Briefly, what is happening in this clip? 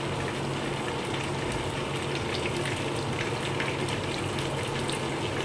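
Breaded chicken pieces frying in oil in a pan, a steady sizzle.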